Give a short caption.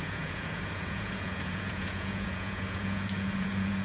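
Cabin noise of an Airbus A380 taxiing, heard from over the wing.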